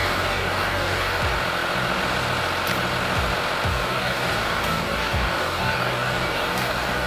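New Holland tractor's diesel engine running steadily while the front-end loader works. Its pitch dips briefly about every two seconds.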